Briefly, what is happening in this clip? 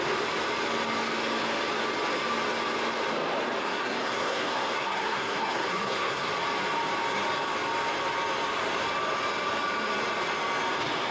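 Steady machinery noise, an even rush with no breaks.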